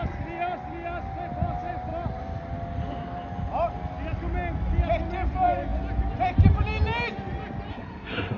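Football players' distant shouts carrying across an outdoor pitch during play, over a low rumble, with a single sharp thud about six and a half seconds in.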